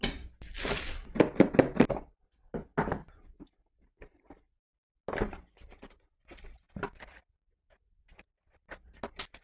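Cardboard product packaging being cut and opened by hand: a dense run of scraping and rustling in the first two seconds, then scattered knocks and short paper and plastic rustles as parts are lifted out and set down on a wooden table.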